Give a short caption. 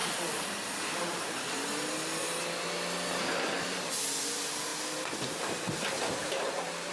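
A heavy wheeled log stacker's engine running and shifting in pitch as it works.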